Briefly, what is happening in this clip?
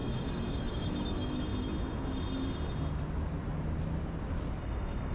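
Street traffic noise: a steady low rumble of passing vehicles.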